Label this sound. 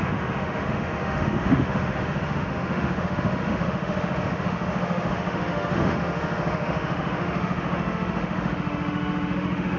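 diesel locomotive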